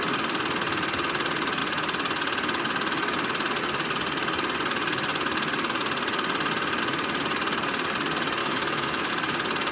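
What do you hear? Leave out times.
Film projector running: a steady, unchanging mechanical whir.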